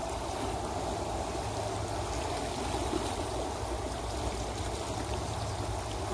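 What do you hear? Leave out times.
A river flowing over shallow riffles: a steady rush and babble of moving water with a low rumble underneath.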